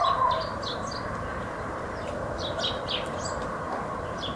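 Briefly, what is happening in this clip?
Village ambience.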